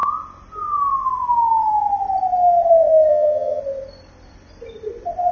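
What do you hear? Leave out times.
Siren wailing.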